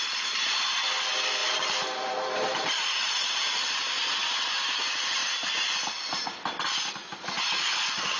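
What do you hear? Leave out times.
Freight cars of a long CSX train (loaded open hoppers and gondolas) rolling past at close range: a steady rumble and rattle of wheels on rail, with a continuous high-pitched wheel squeal.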